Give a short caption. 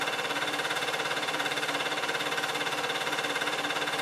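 8mm film projector running: a steady mechanical whir with several fixed tones, even in level with no change.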